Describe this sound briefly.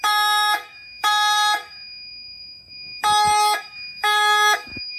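Federal Signal Vibratone fire alarm horns sounding in temporal code-3.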